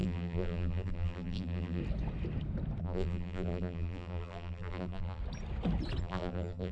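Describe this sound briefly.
Wind buffeting the microphone over small waves slapping against a boat's hull, with irregular knocks and splashes.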